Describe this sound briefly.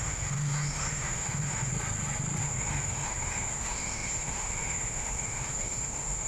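Steady high-pitched insect trill with a low steady hum underneath and a few faint short rising chirps.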